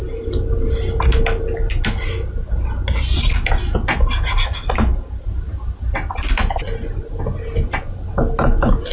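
A plastic stylus nib tapping and scratching on the screen of an XP-Pen Artist 15.6 Pro pen display during sketching. Irregular taps and short strokes, with one longer scratchy stroke about three seconds in, over a faint steady hum.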